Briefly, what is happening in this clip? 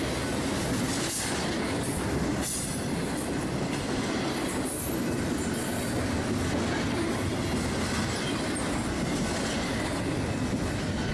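Double-stack intermodal freight train rolling past close by: a steady rumble and clatter of the loaded well cars on the rails.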